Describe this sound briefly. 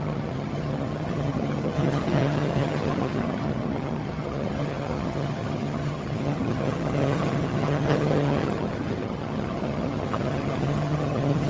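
Sea water rushing and splashing past a moving boat's hull, with wind buffeting the microphone.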